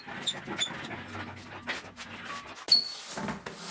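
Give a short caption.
Irregular clanks and knocks of heavy steel car parts being handled and set down on a concrete floor.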